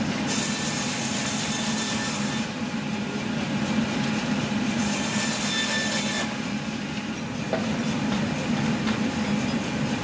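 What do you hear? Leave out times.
Horizontal bandsaw mill running and sawing through a log.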